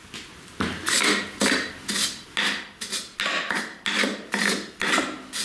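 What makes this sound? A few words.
rag wiping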